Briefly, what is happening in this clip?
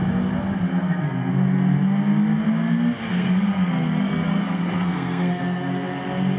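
Two small hatchback engines launching from a standing start and revving hard through the gears in repeated rising sweeps, fading as the cars pull away.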